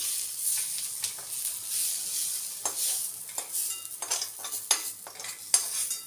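Golden-fried sliced onions sizzling in oil in a kadhai while a spatula scoops them out of the pan. From about two and a half seconds in, the spatula scrapes and knocks against the pan several times in quick succession.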